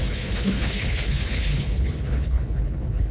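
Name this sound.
water tap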